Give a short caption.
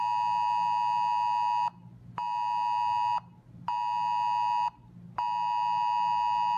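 Weather radio alert alarm.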